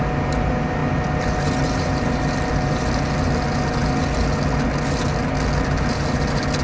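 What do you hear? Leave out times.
Metal lathe running steadily with a rubber roller spinning between centres: a constant machine hum with several steady whining tones.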